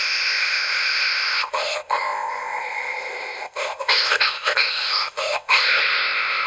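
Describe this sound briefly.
Infant crying hard and without letup.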